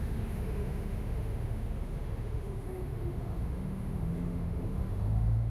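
City street traffic: vehicle engines running and passing, with a louder low rumble swelling near the end.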